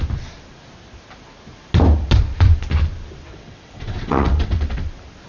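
Two clusters of quick knocks and thumps on something hard, about five strokes about two seconds in and a shorter run about four seconds in.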